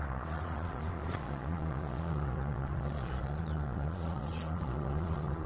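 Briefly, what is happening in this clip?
Outdoor background of a steady low rumble from distant road and rail traffic.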